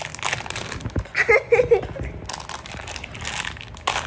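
Plastic candy wrapper crinkling as a small packet of sour gummy worms is pulled and bitten open, with a sharp crackle near the end. A short vocal sound is heard about a second in.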